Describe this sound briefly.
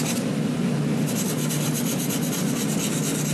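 Dark gray chalk pencil shading on drawing paper.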